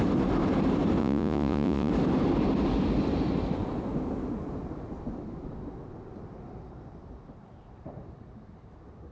lietzow: b 96 - the city, the country & me: federal highway
cars, trucks, passenger and freight train passing by
the city, the country & me: march 5, 2013
Vorpommern-Rügen, Mecklenburg-Vorpommern, Deutschland, 5 March 2013